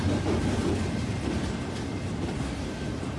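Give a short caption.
Freight train cars rolling past: a steady rumble and clickety-clack of steel wheels on the rails, as autorack cars give way to double-stack container well cars.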